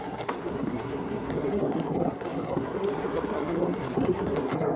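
Wind rushing over the microphone of a camera on a moving bicycle, over a steady rush of riding noise, with a few faint ticks.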